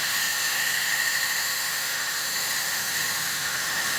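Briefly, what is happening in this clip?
Belt grinder running with a steady motor hum while its narrow abrasive belt grinds a Damascus steel knife blade.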